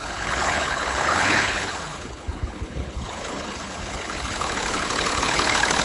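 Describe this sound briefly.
Audi Q7's six-cylinder diesel engine idling roughly on five cylinders, with one failed injector blanked off.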